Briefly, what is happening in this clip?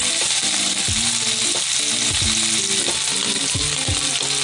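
Sliced wiener sausages sizzling in hot oil in a non-stick frying pan as they are seared until browned, with scattered clicks of wooden chopsticks turning them against the pan.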